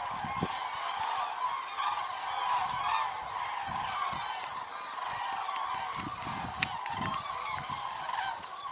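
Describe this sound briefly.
A large flock of migrating common cranes calling overhead, many birds trumpeting at once in a continuous overlapping chorus.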